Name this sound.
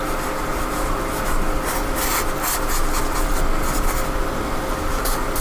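paintbrush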